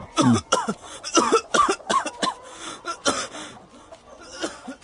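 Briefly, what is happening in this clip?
A person coughing in repeated hoarse fits.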